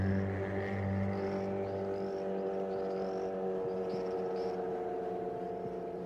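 Benchtop table saw's motor and blade switched off and winding down: the low hum stops about two seconds in, then the running tone falls slowly and fades.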